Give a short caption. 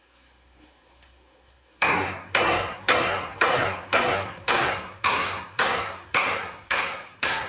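Batoning: a baton striking the spine of a Fox Trakker kukri-style knife, driving its 6 mm blade down through a piece of firewood on a chopping block.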